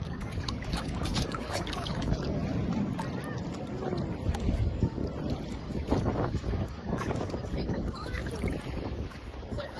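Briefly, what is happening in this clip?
Sea water splashing and lapping right at the microphone, with wind buffeting it and sharper splashes now and then.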